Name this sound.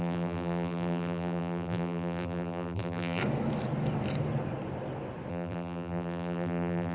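fishing reel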